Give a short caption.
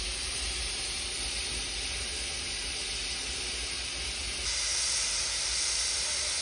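Steady hiss of steam venting from a 1907 Baldwin steam locomotive standing still.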